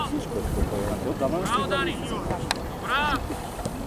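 Several high-pitched shouts from young footballers on the pitch, over wind rumbling on the microphone. A single sharp knock comes a little past two-thirds of the way through.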